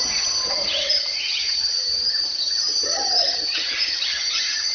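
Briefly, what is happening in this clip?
Tropical rainforest ambience: a chorus of insects droning in steady high-pitched bands.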